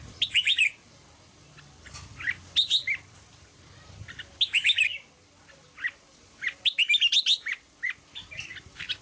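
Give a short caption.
Red-whiskered bulbul singing.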